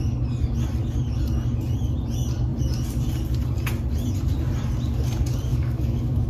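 Pet rats squeaking faintly and moving about in wood-shaving bedding, with a few short high squeaks, one sharper about three and a half seconds in, over a steady low hum.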